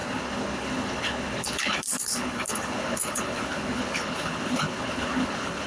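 Rigid clear plastic clamshell pack being cut at its seal and pried open: a burst of sharp plastic clicks and crackles about one and a half seconds in, then a few lighter clicks.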